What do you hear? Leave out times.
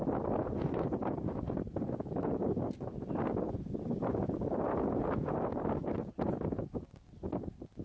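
Wind buffeting the camera's microphone in gusts, a rough rumbling noise that swells and eases, with crackles through it.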